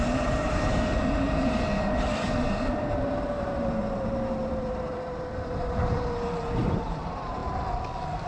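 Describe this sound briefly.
Sur-Ron X electric dirt bike's motor whining while riding, with wind rumble on the microphone.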